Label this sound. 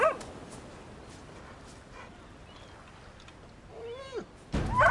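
dog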